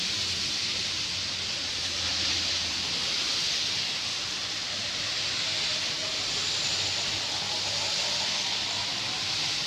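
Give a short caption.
Heavy rain falling over passing road traffic: a steady hiss of rain and tyres on wet asphalt, with the low hum of truck and car engines swelling and fading as vehicles go by.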